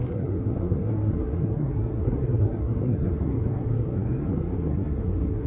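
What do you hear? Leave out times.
Steady low rumble inside an airliner cabin in flight: engine and airflow noise carried through the fuselage, unchanging throughout.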